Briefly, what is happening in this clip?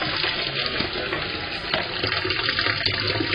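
Kitchen faucet running into a stainless steel sink while glass dishes are rinsed under the stream, with water splashing off them and a few light knocks.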